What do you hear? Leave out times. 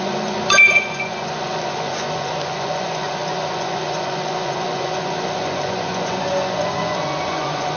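A steady hum, broken by three short sharp clicks and clinks as a smartphone and its clear plastic case are handled.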